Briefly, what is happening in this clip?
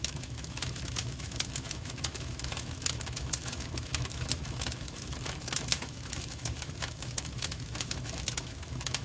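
Wood fire burning in a fireplace, crackling with many small irregular pops and snaps over a low steady rumble.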